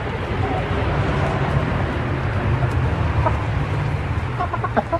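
Chickens clucking, with a quick run of short clucks near the end, over a steady low hum.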